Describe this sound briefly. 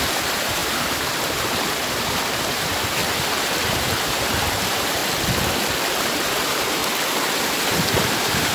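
Steady rushing of a shallow, rocky mountain river flowing over stones.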